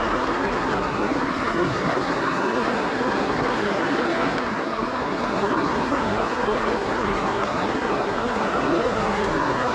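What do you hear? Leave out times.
A shallow, rocky river running fast over a riffle: a steady rush of water.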